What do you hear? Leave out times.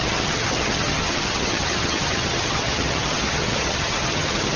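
Steady, unchanging white noise, an even hiss with no pauses or changes, played as a sleep aid for a newborn.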